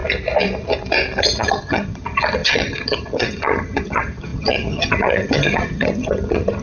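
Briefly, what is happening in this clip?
Close-miked wet chewing and lip-smacking of chewy spicy stir-fried webfoot octopus, with many short clicks and smacks and the odd chopstick click against the dishes.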